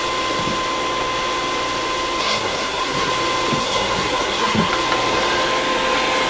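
Steady whirring drone of a small motor, with a thin constant whine and a few faint knocks.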